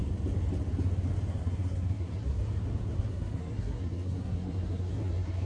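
Freight train of enclosed autorack cars passing close by: a steady, loud rumble of wheels on rail with a deep low hum.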